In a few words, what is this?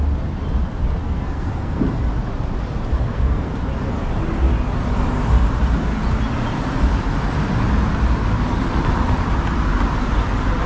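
road traffic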